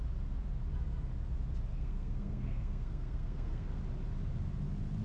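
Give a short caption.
Road traffic on a wet city street: a steady rumble and hiss of passing vehicles.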